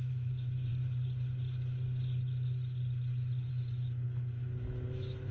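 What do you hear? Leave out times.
A Honda CRX race car's four-cylinder engine, heard from inside the cabin, pulls slowly up in pitch under light throttle.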